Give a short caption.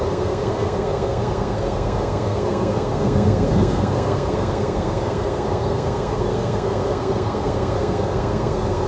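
Amtrak passenger train running at speed, heard from inside the passenger car as it crosses the Benicia rail bridge.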